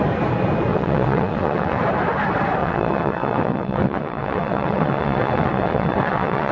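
Steady rush of wind on the microphone and road noise from an open scooter-type vehicle riding along a paved highway, with a faint high whine underneath.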